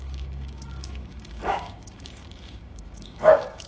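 Water dribbling and dripping from a squeezed plastic bag that leaks, falling into a trough of water. Over it come two short, sharp calls about two seconds apart, the second louder.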